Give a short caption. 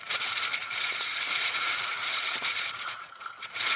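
Steady scraping hiss of edges sliding and carving over firm, groomed snow during a descent, mixed with wind rushing past the microphone; it dips briefly a few times.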